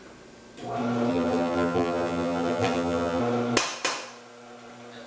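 Electric commercial vegetable cutter's motor switched on about half a second in and running with a steady hum for about three seconds. It is then switched off with a sharp click, and the hum fades out over the next second and a half as the cutting disc spins down.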